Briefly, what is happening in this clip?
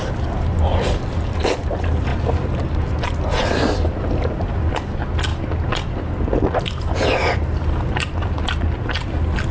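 Close-up biting and chewing of cooked pork belly, picked up by a clip-on microphone: repeated moist bites and crackly chews, over a steady low hum.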